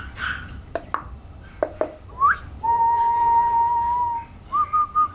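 A few sharp mouth clicks, then a person whistling: a short rising note, one steady note held for about a second and a half, then three short higher notes.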